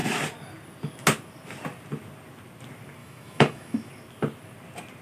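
Eating sounds from a meal of rice taken by hand: a scattered handful of sharp clicks and taps, the loudest about three and a half seconds in.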